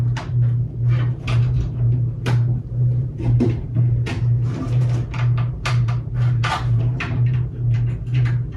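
Scattered clicks and rustles of things being handled, over a low hum that pulses steadily about two and a half times a second. The loudest click comes about three and a half seconds in.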